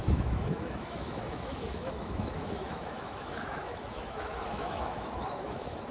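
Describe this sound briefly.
Outdoor RC track ambience: a steady low rumble on the microphone and distant voices.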